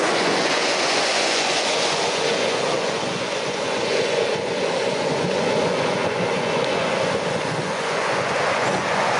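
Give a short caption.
Ocean waves breaking in a heavy shorebreak.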